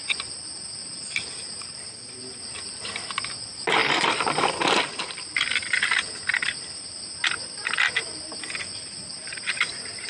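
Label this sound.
toy train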